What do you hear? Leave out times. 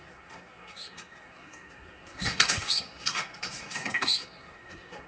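Two captive Japanese green pheasant hens scrambling and flapping in their wire pen.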